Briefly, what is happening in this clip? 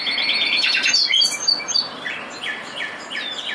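Common nightingale singing in separate varied phrases of fast repeated notes and trills.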